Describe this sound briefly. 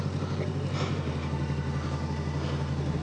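Motorcycle engine idling, low and steady.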